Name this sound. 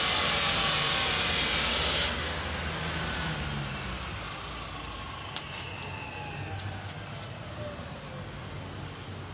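air hiss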